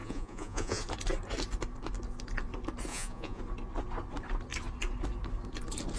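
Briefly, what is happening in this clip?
Close-miked chewing and biting on whole shrimp, with irregular crisp crunches as the shells break.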